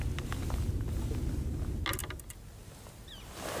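Fishing reel being cranked to reel in a second trolling line, its gears running steadily for about two seconds.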